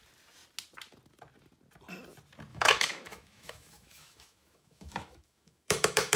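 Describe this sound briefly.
Hands working the wooden drafting table frame and its bolt hardware.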